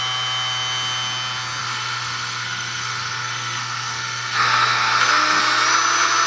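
Black & Decker RTX three-speed rotary tool running unloaded in the hand at its low speed of 12,000 RPM, a steady, fairly quiet whine. About four seconds in it gets louder and its pitch climbs, then holds, as it is switched up to medium speed (24,000 RPM).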